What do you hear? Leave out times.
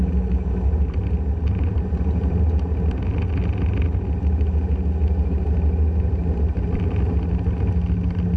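Honda motor scooter riding along a road, its engine running at a steady cruise under heavy wind rumble on the low-mounted microphone.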